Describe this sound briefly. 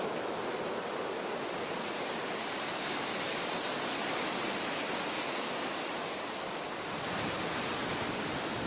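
Storm surf breaking against a seawall and washing across a flooded promenade: continuous rushing water that swells several times into louder, hissing surges as waves crash. Strong wind blows across the microphone.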